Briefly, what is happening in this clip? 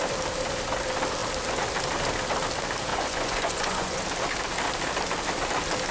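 Rain falling steadily, with scattered drop ticks, and a faint steady hum underneath.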